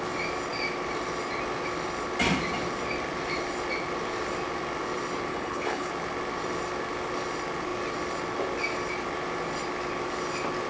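A steady mechanical hum with hiss and faint light ticks, broken by one sharp click about two seconds in.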